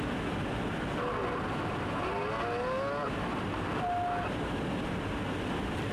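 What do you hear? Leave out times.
Steady road and tyre noise heard from inside a car cruising on a wet highway. A voice sounds faintly a few times over it.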